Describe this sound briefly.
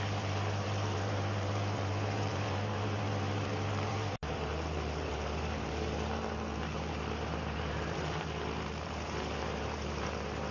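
The twin de Havilland Gipsy Queen piston engines of a de Havilland Devon running steadily on a ground engine run, propellers turning.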